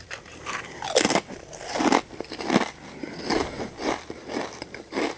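Ridged potato chips being bitten and chewed, with irregular crunches.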